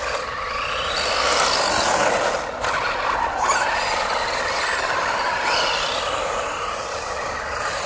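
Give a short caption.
3D-printed 1/10-scale Mk Ultra RC race buggy driving: its electric motor and 3D-printed spur and pinion gears whine, rising and falling in pitch again and again as it speeds up and slows down, over the noise of its tyres on the road.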